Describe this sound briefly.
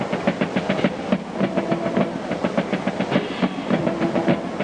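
Marching band drum line playing a fast, even beat.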